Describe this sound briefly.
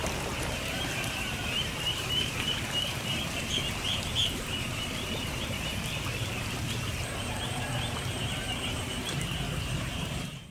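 A large flock of young ducks peeping nonstop in a dense chorus of high chirps, with water splashing as they dabble in the shallows.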